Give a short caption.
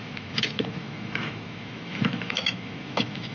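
Pipe wrenches clicking and clinking against the threaded outlet fitting and steel body of a submersible borehole pump as the riser pipe is tightened onto it: many irregular sharp metallic clicks and taps.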